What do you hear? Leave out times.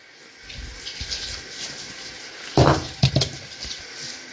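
Hard knife blows chopping into a coconut.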